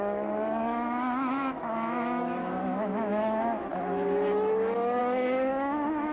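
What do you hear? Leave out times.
1988 Formula 1 cars accelerating past, their engines climbing in pitch through each gear and dropping back at every upshift. Several cars overlap, so one engine's rising note starts while another is still sounding.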